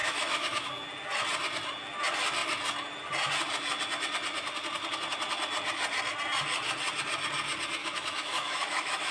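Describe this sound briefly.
Electric hand mixer running steadily, its beaters whirring through cake batter as an egg is beaten into creamed butter and sugar.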